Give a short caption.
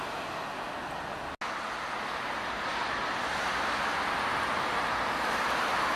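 Electric light-rail trams running on their rails.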